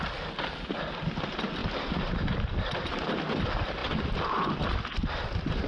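Mountain bike descending a loose, rocky trail at speed: tyres crunching over stones and the bike rattling and knocking over every bump.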